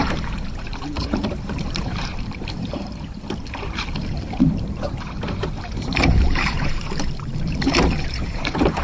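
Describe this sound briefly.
Wind and water noise aboard a small outrigger boat at sea, a steady low rumble broken by irregular knocks and thumps against the hull.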